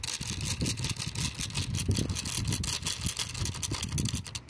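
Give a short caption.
Small electric fan in a homemade toy exhaust-fan housing whirring with a fast, even buzz.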